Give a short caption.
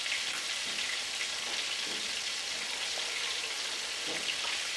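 Whole fish deep-frying in hot oil in a round electric pan: a steady sizzle with dense fine crackling.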